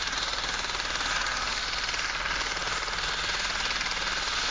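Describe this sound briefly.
Police helicopter's turbine engine spooling up on the ground.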